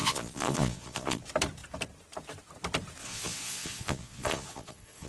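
Irregular knocks and slaps of a freshly caught fish being put into an orange plastic tub in a small boat and thrashing against the plastic, about a dozen hits with the loudest about half a second in.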